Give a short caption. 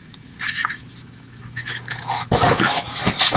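Small plastic toy accessories and their cardboard backing card handled by hand. A few faint clicks come first.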